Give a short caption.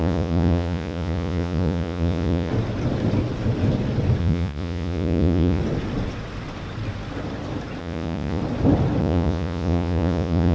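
Steady rain with low, rolling thunder.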